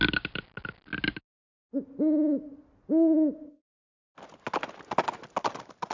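A shoe squeaking on a hard floor for about a second and a half, then two owl hoots, each under a second, then from about four seconds in a fast clatter of clip-clopping hooves.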